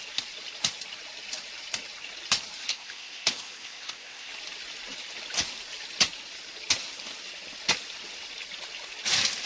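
Irregular sharp snaps and rustles of dry stems and leaf litter being handled, about a dozen at uneven intervals, with a longer rustle about nine seconds in. A steady hiss of running water lies underneath.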